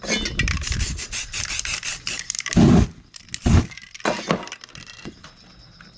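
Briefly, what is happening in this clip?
Paper stencils being handled and peeled off a freshly sprayed canvas.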